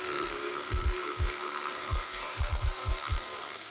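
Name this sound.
electric ratchet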